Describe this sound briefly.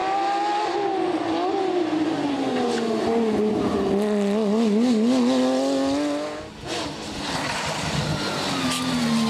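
Porsche 911 GT3 rally car's flat-six engine at full stage pace, revving high and dropping again and again as it brakes, shifts down and accelerates through tight bends. The pitch swoops down and back up several times.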